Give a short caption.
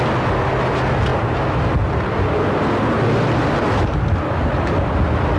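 A motor vehicle running: a steady low hum under a loud, even rushing noise, with a few faint clicks.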